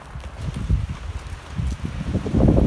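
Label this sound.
wind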